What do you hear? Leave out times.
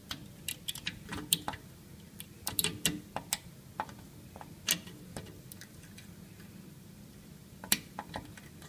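Irregular small metallic clicks and ticks of a bent paper-clip wire being worked inside a glass display-cabinet push lock and against its toothed ratchet bar, to open the lock without a key. The clicks come in uneven clusters with short pauses between them.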